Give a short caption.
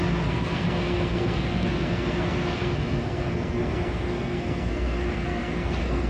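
An MTA Metro-North M8 electric train approaching slowly along the platform track of an underground station: a steady rumble with a constant hum running under it.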